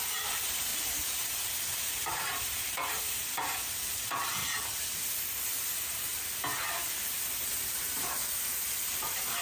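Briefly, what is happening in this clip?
Vegetables sizzling on a hot Blackstone flat-top steel griddle while metal spatulas flip and stir them.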